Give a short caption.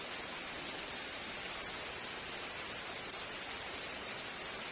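Heavy rain falling steadily: an even, unbroken hiss with a bright high edge.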